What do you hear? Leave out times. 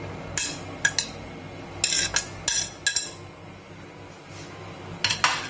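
A metal knife and tongs scraping and clinking against a ceramic plate as diced fried ham is pushed off it into a pan, in short clusters of sharp clinks, with a steady low hum underneath.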